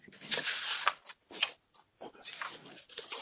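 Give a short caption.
Irregular rustling and scraping handling noises, with a few short clicks, as a person moves and reaches for things near the microphone.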